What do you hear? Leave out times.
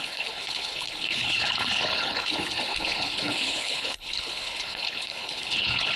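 Scuba diver breathing through a regulator underwater.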